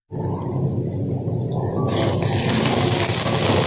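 Okra and potato pieces frying in oil in a metal kadhai over a high flame: a steady sizzle. The sound cuts out completely for a moment just after the start, returns faint and dull, and builds back to a full sizzle over the second half.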